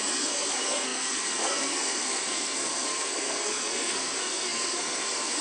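Steady rushing, hiss-like background noise of a large workshop hall, with one faint knock about a second in.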